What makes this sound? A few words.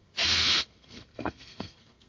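drill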